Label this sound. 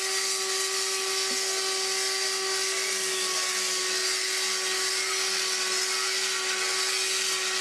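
power tool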